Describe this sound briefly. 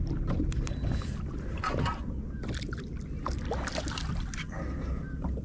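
Steady low rumble of wind and water around a small boat, with scattered clicks and knocks from a baitcasting reel being wound while a hooked fish is played.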